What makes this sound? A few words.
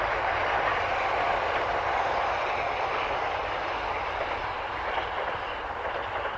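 train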